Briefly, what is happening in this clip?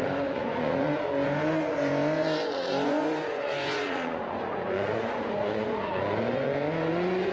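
A car engine revving up and dropping again over and over while the car does donuts, with tyre squeal at times.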